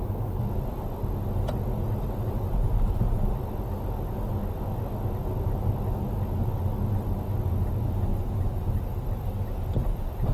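Steady low rumble of road and engine noise inside a moving car, as picked up by a dashcam, with a thin steady high whine and a few faint clicks.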